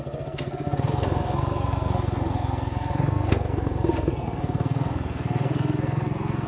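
Motorcycle engine running at low speed, steady, getting louder about a second in as it comes up the dirt track.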